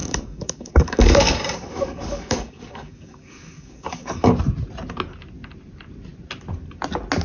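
Hands reassembling a foam model aircraft's 3D-printed tilt-motor mount and pushrod: scattered small plastic clicks and knocks, the loudest clatter about a second in.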